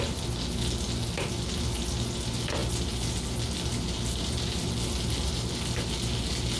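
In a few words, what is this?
frying pan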